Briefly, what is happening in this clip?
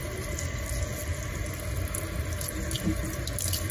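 Kitchen faucet running a steady thin stream of water into a sink, splashing onto a towel held under it.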